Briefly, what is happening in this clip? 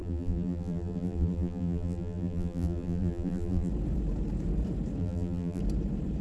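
Airbus A320's jet engines heard from inside the cabin while the airliner taxis: a steady low hum and rumble with no change in power.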